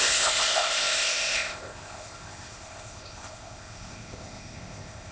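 Rock python hissing, a long, sustained hiss from an irritated snake tangled in a fishing net, which stops abruptly about one and a half seconds in; after that only a faint, steady background remains.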